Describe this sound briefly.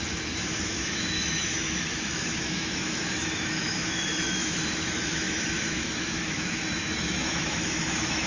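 Business jet and turboprop engines: a steady engine whine over a broad rumble.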